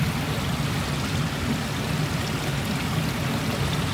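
Small creek water rushing steadily over and between rocks.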